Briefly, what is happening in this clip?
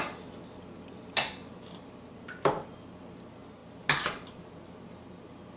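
A metal scoop and a spatula knocking and scraping against a mixing bowl and muffin tin as batter is portioned into paper liners.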